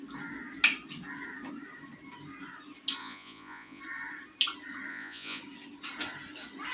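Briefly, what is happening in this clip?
Eating noises from a man eating rice with his hand.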